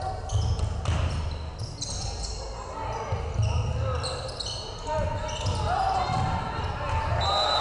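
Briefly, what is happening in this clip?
Basketball being dribbled on a hardwood gym floor amid scattered shouts from players and spectators.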